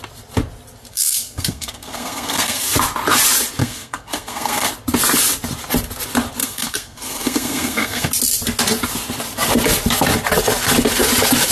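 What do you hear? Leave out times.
Delivery package being opened and unwrapped by hand: irregular packaging rustles and handling knocks.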